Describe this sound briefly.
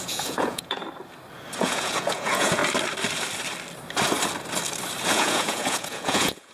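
Plastic wrap, cardboard and packing paper crinkling and rustling in irregular bursts as gloved hands dig through and shift trash, with quieter gaps between handfuls.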